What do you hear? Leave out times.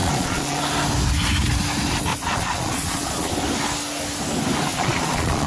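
Pressure washer lance spraying water onto a car wheel and tyre.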